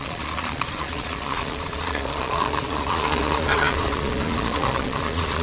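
A small engine running steadily, a continuous low hum with a faint steady tone and no changes in speed.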